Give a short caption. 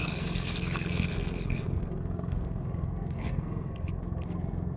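Daiwa Crossfire LT 1000 spinning reel cranked on a lure retrieve, with a scraping, grinding whir: the reel is noisy and due for maintenance.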